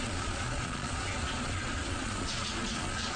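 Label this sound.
water tap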